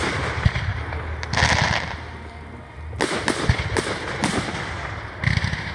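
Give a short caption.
Fireworks display going off: aerial shells bursting in quick succession with crackling between them.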